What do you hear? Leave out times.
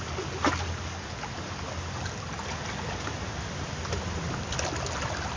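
Sea water washing against a rocky shore: a steady rushing noise with occasional sharp clicks, with a low rumble under it in the first part.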